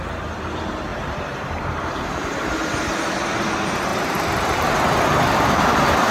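A Hyundai SUV coming up from behind and drawing alongside a bicycle: a steady road and engine noise that grows steadily louder, then cuts off suddenly near the end.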